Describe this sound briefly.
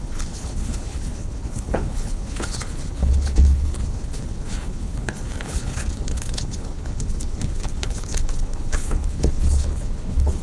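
A sheet of paper being folded and creased by hand, with irregular crinkles and crackles as the folds are pressed flat. There are occasional low bumps from hands on the table.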